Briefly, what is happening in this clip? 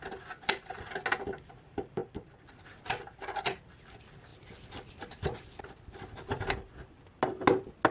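Metal clinks, taps and scraping from hand disassembly of a rusty steel two-burner propane camping stove: a leg being worked off at its bolt and a screwdriver at the body's corner. The clatter is irregular.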